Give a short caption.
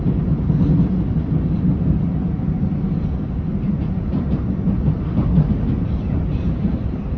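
Steady rumble of a PATH PA5 subway car running at speed, heard from inside the car: wheels on rail and running gear.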